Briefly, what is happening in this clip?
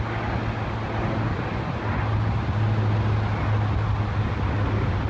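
Departing airliner climbing overhead after takeoff: a steady engine roar with a low hum underneath.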